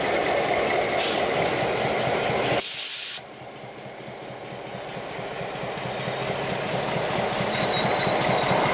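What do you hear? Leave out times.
Freight cars rolling past with the wheels clicking over the rail joints.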